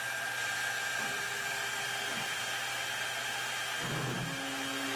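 CNC router spindle running at speed, a steady whine over a broad hiss. About four seconds in, a lower, wavering hum from the axis motors joins it as the V-bit starts to move down toward the plywood.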